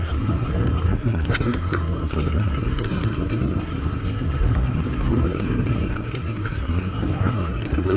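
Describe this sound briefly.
Wind rumbling on the microphone of a camera on a moving mountain bike, with the tyres rolling over a dry dirt track and occasional small clicks and rattles.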